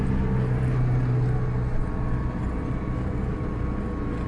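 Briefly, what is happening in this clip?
Valtra tractor's diesel engine working steadily under load while pulling a subsoiler.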